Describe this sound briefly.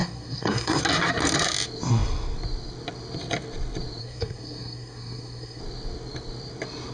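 Hard plastic clicks and rattles as the bug zapper racket's casing and cover are handled and pressed together.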